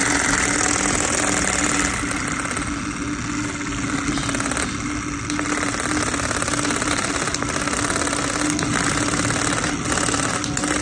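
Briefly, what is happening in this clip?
Small battery motor of a cordless handheld milk frother running steadily with its whisk spinning in open air, a steady hum.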